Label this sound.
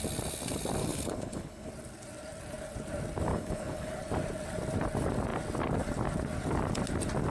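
bicycle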